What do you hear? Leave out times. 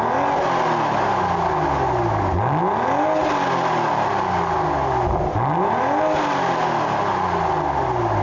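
BMW M340i's B58 3.0-litre turbocharged inline-six, breathing through a Fi Exhaust valvetronic cat-back, revved repeatedly while standing still: about eleven quick blips, each rising and falling back.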